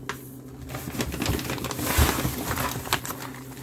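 Plastic-laminate MRE meal pouches being handled in a cardboard box: rustling and crinkling that swells in the middle, with a few sharp clicks and taps from the pouches knocking together near the start and near the end.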